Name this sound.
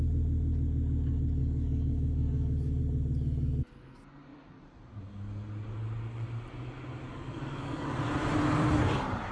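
car engine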